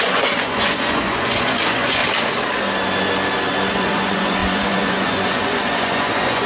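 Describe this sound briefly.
Vacuum cleaner running steadily over carpet, its motor giving a thin steady whine.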